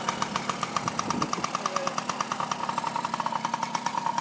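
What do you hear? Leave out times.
Rebuilt big-bore 1986 Yamaha BW80's small single-cylinder two-stroke engine running with a fast, even firing beat, revved up and down several times. The owner thinks it may still need a new carburettor.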